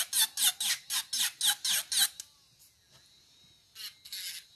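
Ceramic bit of a cordless brushless electric nail drill filing dip powder off a fingernail in quick repeated strokes, about four a second, each a short rasp falling in pitch. The strokes stop a little over two seconds in, and a few shorter, irregular ones follow near the end.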